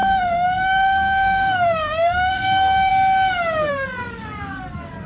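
A siren wailing: it winds up, holds a steady pitch with two brief dips, then winds down and fades.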